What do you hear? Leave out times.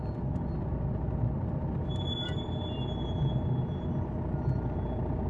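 2001 MCI D4000 coach's Detroit Diesel Series 60 engine running, heard from inside the bus.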